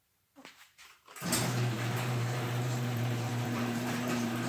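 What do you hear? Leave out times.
Electric garage door opener raising the door: a steady motor hum with the rattle of the door rolling up its tracks.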